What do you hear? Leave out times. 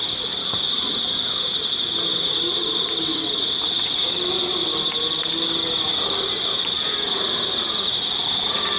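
A steady, unbroken high-pitched insect chorus.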